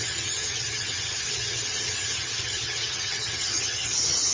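Aluminium stovetop pressure cooker whistling: the weight valve lifts and steam hisses out steadily, the sign that the cooker has come up to pressure. The hiss grows louder and sharper about four seconds in.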